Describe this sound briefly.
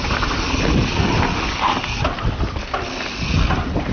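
Mountain bike riding fast down a dirt forest trail: wind rushing over the camera microphone, tyres rolling over dirt and leaves, and the bike rattling and knocking over bumps.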